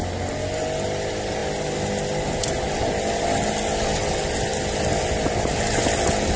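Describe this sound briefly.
Small fishing boat's outboard motor running steadily.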